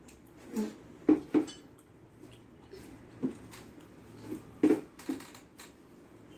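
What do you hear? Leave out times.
Fingers mixing rice by hand on a stainless steel plate.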